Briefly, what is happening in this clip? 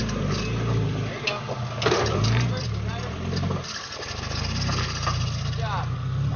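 Off-road 4x4 engines running at low revs, the pitch stepping up and down as the vehicles crawl over boulders, with a few indistinct shouts.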